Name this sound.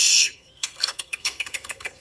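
shama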